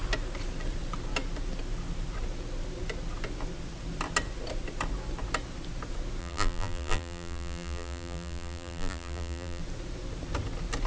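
Light, irregular clicks and taps of a screwdriver working a small screw into the metal chassis on a turntable's underside, over a steady low hum.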